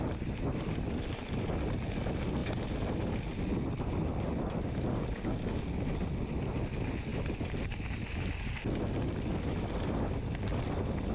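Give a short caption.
Mountain bike riding a dirt forest singletrack: a steady rumble of knobby tyres and rattling bike parts under heavy wind noise on the microphone.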